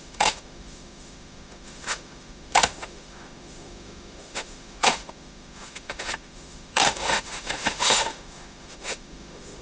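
Plastic audio cassette cases clicking and clattering as they are picked up and handled. Sharp clicks come every two seconds or so, with a short run of clatter around seven seconds in.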